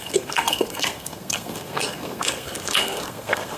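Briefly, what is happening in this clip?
Close-miked eating of bakso meatballs in chilli sauce: biting and chewing, with a fork and knife clicking and scraping on the plate as the meatballs are cut.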